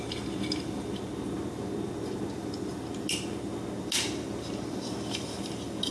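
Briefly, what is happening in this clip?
Hard clear plastic clicking and tapping as a mini action figure is fitted into a Funko Wonder Woman Invisible Jet toy: about a dozen sharp, irregular clicks.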